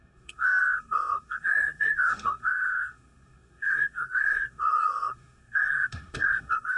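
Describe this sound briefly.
A man whistling a tune in a string of short, clear notes that step up and down.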